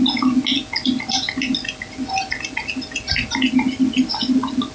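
A cat licking yogurt from a small plastic yogurt cup: faint, quick, irregular wet clicks of the tongue, several a second.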